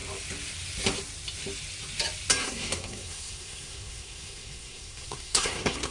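Bitter gourd bhaji frying with a steady sizzle in a steel kadhai while a steel spatula stirs it, scraping and clinking against the pan several times, with a cluster of scrapes near the end.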